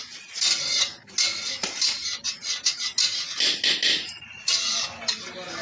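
Metal ladles and serving spoons clinking and scraping against large metal cooking pots as food is dished out. The clinks come at irregular moments, with a quick run of three loud ones near the middle.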